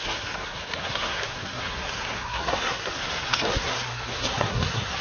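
Shallow water splashing and sloshing as a person wades through it, dragging a cast net full of fish, with many small splashes and wind rumbling on the microphone.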